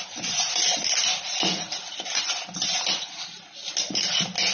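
Dry rice-flour mix being stirred and rubbed in a stainless steel bowl: irregular scrapes and clinks against the steel, with a soft gritty rustle of the flour.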